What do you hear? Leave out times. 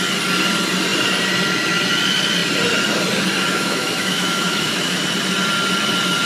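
Robot vacuum cleaner running: a steady hum with a faint high-pitched whine.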